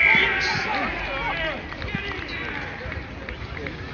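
A referee's whistle ends a long, steady blast about half a second in, over several voices shouting on the pitch. Quieter crowd and player chatter follows.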